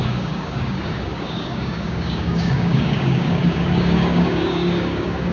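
A steady engine rumble with a low hum, getting a little louder about halfway through.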